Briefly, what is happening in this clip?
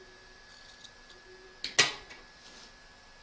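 A few sharp clicks and taps from a plastic embroidery hoop being turned and handled and small pinch-action scissors snipping fabric.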